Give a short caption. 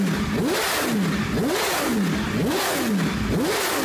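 MV Agusta F4 CC's 1078 cc inline-four idling.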